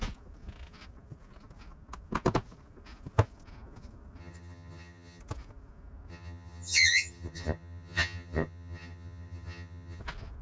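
Scattered soft clicks and taps of hands and a plastic squeegee working wet paint protection film over a hood edge, with a brief high squeak about seven seconds in.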